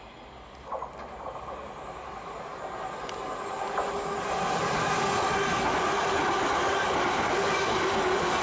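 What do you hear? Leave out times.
London Northwestern Railway Class 350 Desiro electric multiple unit approaching and running past on the main line.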